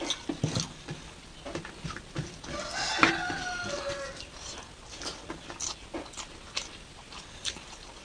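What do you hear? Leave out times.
Close chewing and small mouth and finger clicks from eating rice and curry by hand.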